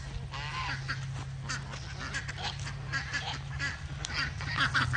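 Domestic geese honking and calling in scattered short calls as a flock begs for food.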